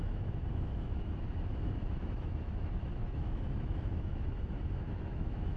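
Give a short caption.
Honda PCX 160 scooter at full throttle at highway speed: heavy wind rush on the microphone over the single-cylinder engine's faint steady drone, its whine rising slowly in pitch as the scooter gains speed.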